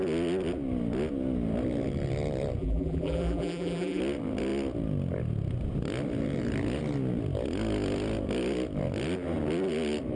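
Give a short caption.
Motocross bike engine heard close up from a bike-mounted camera, revving up and dropping off again and again as the throttle is worked around the track.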